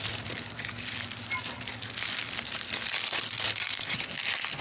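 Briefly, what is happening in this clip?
Foam-bead slime squeezed by hand, crackling in short clicky bursts that grow busier.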